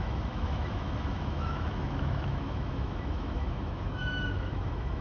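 Container wagons of a freight train rolling past on the track, a steady low rumble of wheels on rail. Brief high squeals come about one and a half seconds in and again near the end.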